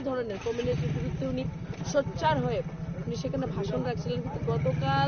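A motor vehicle's engine starts running steadily about half a second in and keeps going, a low pulsing hum under a woman talking to the microphone.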